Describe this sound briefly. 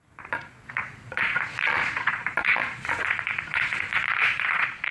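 Pool balls clacking against one another as they are handled.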